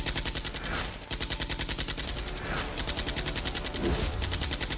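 Automatic rifle fire: a continuous rattle of rapid shots, many a second, with a short break about a second in and a louder stretch just after four seconds.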